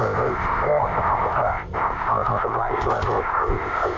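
A man speaking, his voice thin and narrow-sounding as if over a phone or radio line, over a steady low hum.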